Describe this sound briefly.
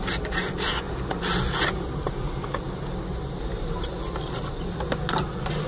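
Cardboard gift box being opened by hand and its inner tray slid out: scraping and rubbing with scattered taps, over a steady low hum.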